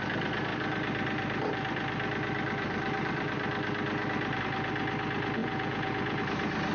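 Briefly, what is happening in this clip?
Kioti CK3510SE subcompact tractor's three-cylinder diesel engine running steadily at a low, even speed.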